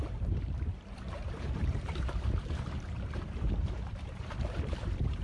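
Wind buffeting the microphone in a low, uneven rumble, over small waves lapping at the lake edge.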